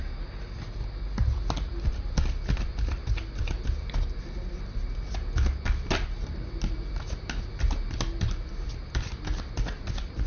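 A deck of tarot cards being shuffled by hand: an irregular run of short card clicks and slaps.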